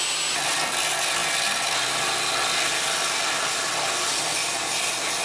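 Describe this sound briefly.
An angle grinder's disc grinds on an old charcoal iron, throwing sparks.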